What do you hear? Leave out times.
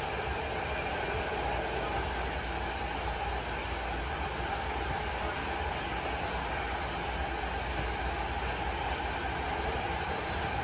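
BART train running through an underwater rail tunnel, heard from inside a passenger car: a steady, loud rumble of wheels on rail and running gear with a constant hum over it.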